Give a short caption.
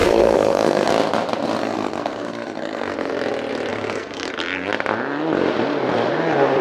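Rally car engines at full throttle: one car pulls away through several upshifts, the engine note dropping at each gear change.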